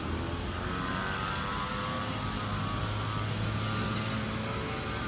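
A steady mechanical hum: a low drone with fainter, higher steady tones over a background rush, growing slightly louder.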